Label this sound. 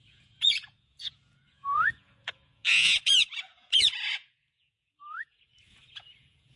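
parrot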